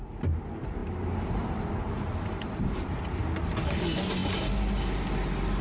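Car idling, heard from inside the cabin as a steady low rumble. There are two sharp knocks right at the start and a short hiss about four seconds in.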